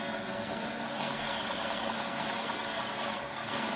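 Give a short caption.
Lathe running steadily while a carbide-insert turning tool cuts into a spinning kingwood handle blank.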